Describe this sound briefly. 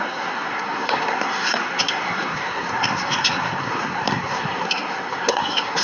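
Tennis ball struck by a racket on a serve.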